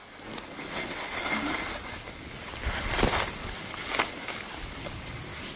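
Skis sliding over snow, a steady hiss with a couple of brief scrapes about three and four seconds in.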